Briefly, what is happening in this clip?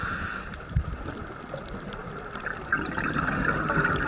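Scuba diver breathing through a regulator underwater, heard from the camera: a short hiss on each inhale.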